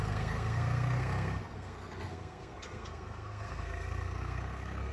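A motor vehicle's engine running, loud for about the first second and a half, then dropping to a lower, steadier level that slowly builds again.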